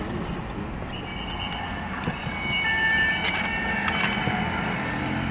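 Traffic noise heard from inside a car's cabin: a low, steady rumble of engine and road. From about a second in, several steady high-pitched tones from the surrounding traffic are layered over it and hold for several seconds.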